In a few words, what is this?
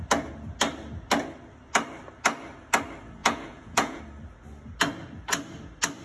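ratchet wrench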